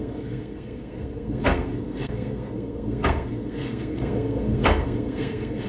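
Three sharp pops about a second and a half apart as a foot presses down on a person's back in Thai massage: the back's joints cracking under the weight.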